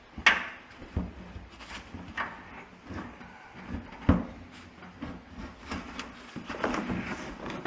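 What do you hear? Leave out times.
Scattered knocks, clunks and rubbing of parts being handled and fitted onto a steel vehicle chassis, including a hard plastic tank being seated in the frame.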